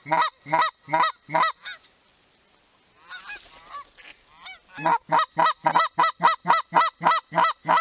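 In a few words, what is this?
goose call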